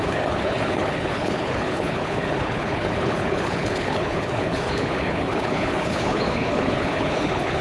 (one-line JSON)
{"title": "Rotterdam Centraal, Stationsplein, Rotterdam, Netherlands - Central Station during pandemic", "date": "2021-02-19 15:00:00", "description": "Recorded on a Friday at 15hrs. Unusually quiet due to the pandemic.", "latitude": "51.92", "longitude": "4.47", "altitude": "1", "timezone": "Europe/Amsterdam"}